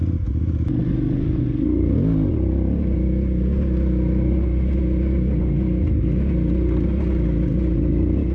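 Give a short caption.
KTM 990 Adventure S's V-twin engine running while riding, its note shifting pitch a few times with the throttle, with a few short knocks and rattles from the bike.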